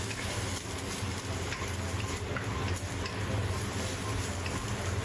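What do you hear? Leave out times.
Lotus root slices and soaked dried squid strips frying in a hot wok, sizzling steadily while a wooden spatula stirs and tosses them with light scrapes and taps on the pan. A steady low hum runs underneath.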